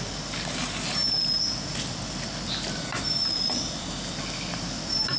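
Wooden spatula stirring eggplant pieces in a clay pot, with two sharp knocks against the pot, about three seconds in and near the end. A short high chirp repeats every second or two in the background.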